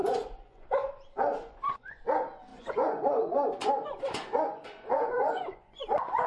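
Dogs in shelter kennels barking and yipping, many barks overlapping without a break, with a few sharp knocks among them.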